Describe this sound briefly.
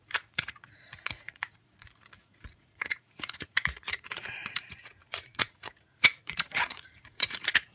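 Hard plastic parts of a Baymax action figure clicking and knocking as they are pulled out, turned and snapped back into place.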